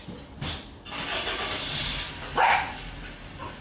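A dog barks once, sharply, about two and a half seconds in, the loudest sound here, over a low background hiss.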